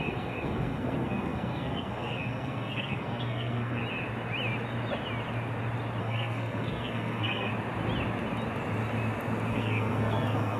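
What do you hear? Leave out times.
Lakeside outdoor ambience.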